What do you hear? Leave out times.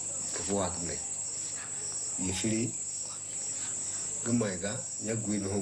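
Crickets chirping throughout.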